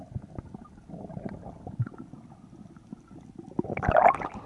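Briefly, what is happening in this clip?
Underwater water noise: a low rumble of moving water with gurgling, scattered small clicks and a few louder gurgling bursts.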